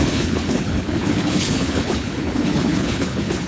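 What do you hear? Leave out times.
Freight train of tank cars and covered hoppers rolling past close by: a steady rumble of steel wheels on rail, with frequent clicks as the wheels go over the track.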